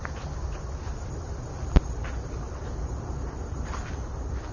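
Insects buzzing steadily in woodland, a constant high-pitched drone, over a low rumble of handling or wind on the microphone. A single sharp click about two seconds in, with a few fainter ticks.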